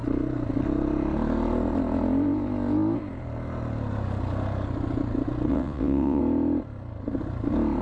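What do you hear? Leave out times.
HJ250 motorcycle's engine running under way, its pitch rising and falling with throttle and gear changes.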